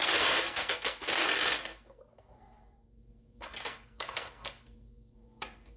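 Small polished stone runes clattering against each other and the hard countertop as a hand stirs the pile, a loud dense rattle for about two seconds. A few separate clicks follow as single runes are picked out and set down.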